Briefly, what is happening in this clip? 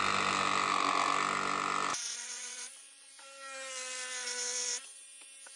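Makita jigsaw sawing the corners off small scrap-wood blocks to form roof peaks.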